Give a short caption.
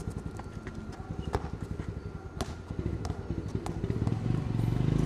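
Vehicle engine running with an even low pulsing, broken by a few sharp knocks.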